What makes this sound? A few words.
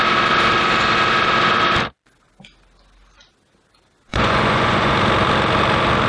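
lathe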